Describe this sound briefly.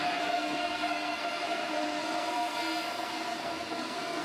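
German DB ICE 3 high-speed electric train approaching along the platform and passing close by.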